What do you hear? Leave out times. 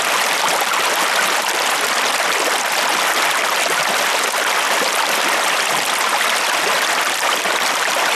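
Steady running water, as of a small stream: an even rushing hiss with no breaks or rhythm.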